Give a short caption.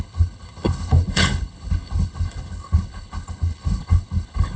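Hands pressing, tapping and squaring a polymer clay cane block on a plastic cutting mat.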